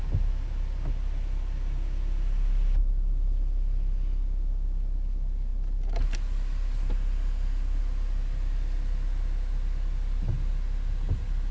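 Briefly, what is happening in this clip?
Steady low rumble inside a Jaguar F-Pace's cabin, with the electric motor of the panoramic glass roof's power blind running and a few soft knocks.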